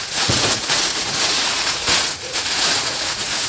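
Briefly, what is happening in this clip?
Thin white tissue-paper wrapping rustling and crinkling as it is pulled open by hand, with a few soft knocks.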